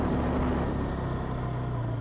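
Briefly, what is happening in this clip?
Quad bike engine running steadily while riding along a gravel dirt track, a constant low hum with a loud rushing noise over it.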